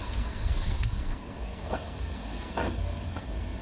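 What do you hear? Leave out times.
Aluminium cooking pots and lids being handled, giving scattered clinks and knocks over a steady low rumble.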